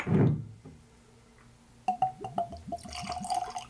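Whisky poured from a glass bottle into a tasting glass, glugging irregularly through the bottle neck from about two seconds in. A brief rushing sound comes just after the start.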